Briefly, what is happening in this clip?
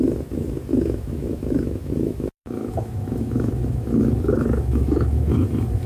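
Mother cat purring softly and steadily while nursing her week-old kittens, in an even rhythmic pulse.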